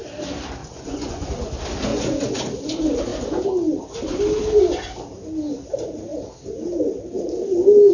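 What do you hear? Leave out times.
A flock of Alföldi-Körösi tumbler pigeons cooing, many low, wavering coos overlapping without a break.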